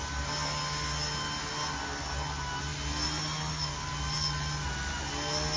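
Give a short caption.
Small electric RC plane's motor and propeller whirring as it hovers, the pitch wavering up and down with constant throttle corrections.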